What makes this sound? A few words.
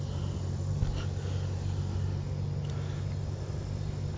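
machine hum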